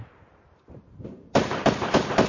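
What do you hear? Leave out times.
Three short bursts of close automatic gunfire, four or five shots each.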